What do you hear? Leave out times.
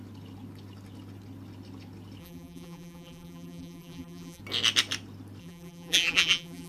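Senegal parrot chick giving short, rasping squawks while being hand-fed formula from a pipette, the begging calls of a feeding chick. About a dozen calls come in irregular clusters.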